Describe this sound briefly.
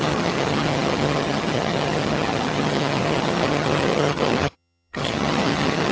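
Heavy ocean surf breaking.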